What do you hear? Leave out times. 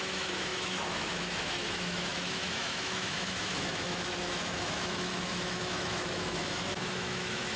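Rear-end loader refuse truck's engine and hydraulics running steadily with a low hum that swells a little at times, while the rear bin lifter tips a wheeled bin into the hopper.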